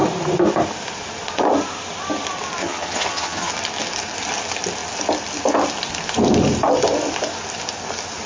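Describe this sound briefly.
Chopped onions frying in oil in a nonstick pan: a steady sizzle.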